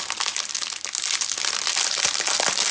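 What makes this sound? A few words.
plastic wrap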